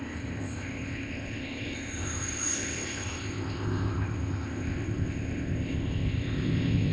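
Double-stack container cars of a freight train rolling past: a steady rumble of wheels on the rails, with a brief thin high wheel squeal about two and a half seconds in.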